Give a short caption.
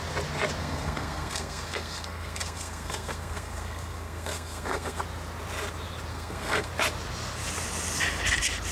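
A pointed tool scratching and tapping lines into a weathered wooden cable-reel top, in short, irregular strokes over a low steady hum.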